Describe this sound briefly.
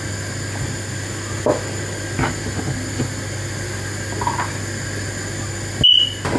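Kitchen knife slicing bell peppers on a cutting board: irregular taps and knocks of the blade against the board as strips are cut.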